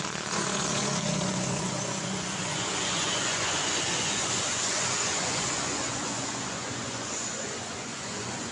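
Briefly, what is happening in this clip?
Road traffic on a city street.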